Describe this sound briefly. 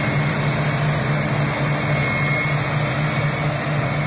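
New Holland self-propelled forage harvester running at working speed while picking up and chopping grass for silage: a loud, steady engine drone with a steady high-pitched whine from the chopping and blowing gear, with the accompanying tractors' engines.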